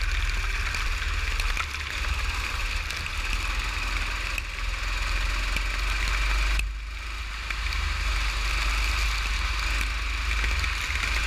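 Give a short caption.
Go-kart engine running as the kart laps a wet track, heard through the onboard camera with rain and wind hiss on the microphone; the sound dips briefly a few times.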